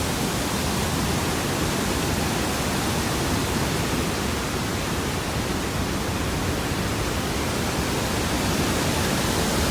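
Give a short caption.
Steady rush of a waterfall, Rocky Falls, slowly growing louder as it is approached.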